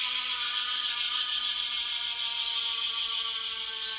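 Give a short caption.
Freehub of an Elite Wheels Edge carbon rear wheel buzzing as the lifted wheel spins freely.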